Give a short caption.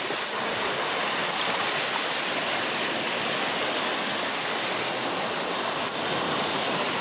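Black Sea surf breaking and washing up over the sand at the water's edge: a steady, continuous rush of water, with a steady high hiss over it.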